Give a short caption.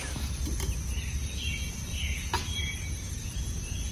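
Backyard ambience of birds chirping and a steady high insect buzz, with a few sharp clinks of glass jars and lids being handled and set down on a metal stool.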